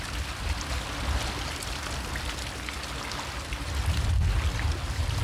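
Seaside wind and water ambience: an uneven low rumble of wind on the microphone under a steady wash of water among the rocks, with a stronger gust about four seconds in.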